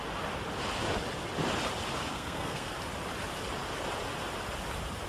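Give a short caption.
Ocean waves washing on a shore with wind, a steady rushing noise.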